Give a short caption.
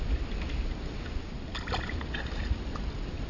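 Lake water lapping and splashing against a camera held at the surface by a swimmer, over a steady low rumble on the microphone.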